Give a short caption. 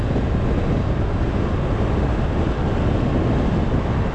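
Steady road noise of a car cruising on an expressway: low tyre rumble and running noise.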